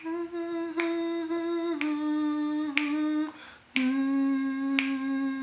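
Finger snaps keeping a slow, even beat, about one a second. Under them run three long, steady held notes, each a little lower than the last.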